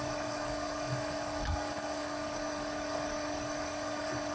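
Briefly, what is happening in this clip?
Steady low electrical hum over quiet room tone.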